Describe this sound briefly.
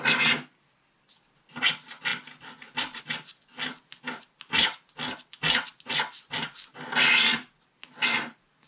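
A wooden stylus scraping the black coating off a scratch-art card in many quick, short strokes.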